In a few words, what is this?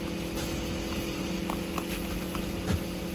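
motor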